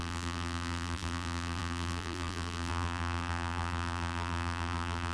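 An engine idling steadily, giving a low, even hum, with a faint click about a second in.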